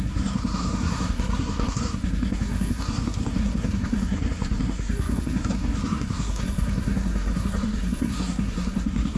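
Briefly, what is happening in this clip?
ATV engine running at low revs with a steady drone.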